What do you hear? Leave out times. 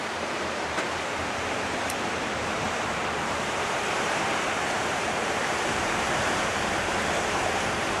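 Steady rushing noise of wind and churning wake water aboard the Hurtigruten ship MS Nordkapp under way.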